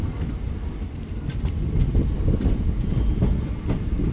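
Passenger train rolling along the track: a steady low rumble of the coaches, with scattered clicks and knocks from the wheels and couplings.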